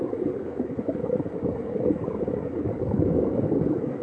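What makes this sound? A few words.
scuba regulator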